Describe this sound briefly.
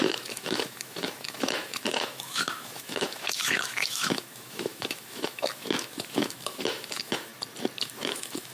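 A person chewing and eating, with many short, irregular mouth clicks and smacks.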